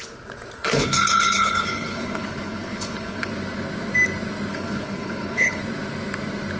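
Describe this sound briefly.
Panasonic microwave oven.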